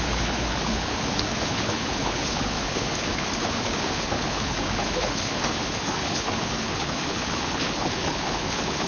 Soft Rain Ambience edlarez vsnr
ambience, rain, raining, soft, weather